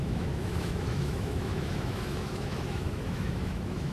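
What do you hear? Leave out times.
Wind on the microphone over the steady low drone of a boat engine, with water in the background.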